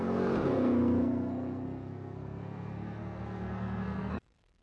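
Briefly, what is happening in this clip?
A 2004 Ford F-150 SVT Lightning's supercharged V8 and a 2006 Pontiac GTO's LS2 V8 at full throttle in a drag race from a roll.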